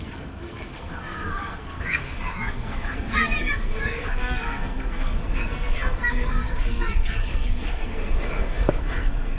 Nedělní rušné odpoledne na Skalce s oblíbeným bufetem. Skala je poutní místo nad Mníškem s barokním kostelíkem sv. Máří Magdaleny, bývalým klášterem, poustevnou a křížovou cestou, kam jezdí často výletnící z Prahy i z okolí. Kdysi tudy vedla Zlatá stezka, v zimě sem jezdí běžkaři z hřebenové červené trasy po hřebenech Brd. Z Řevnic sem vede historicky třetí nejstarší turistická značená cesta Klubu českých turistů v Čechách.